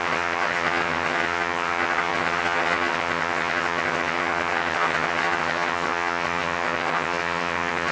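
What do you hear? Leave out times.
An audience applauding steadily in a concert hall.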